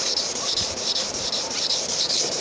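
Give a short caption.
Wet-sanding by hand.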